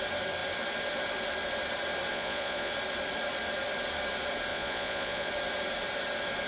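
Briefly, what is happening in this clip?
Hot-air plastic welding gun blowing a steady, loud rush of hot air with an even hum as TPO roofing membrane is heat-welded at a seam.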